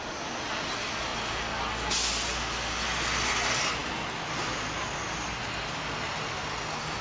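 Street traffic with a heavy vehicle's engine rumbling low; its air brakes let out a short, sharp hiss about two seconds in.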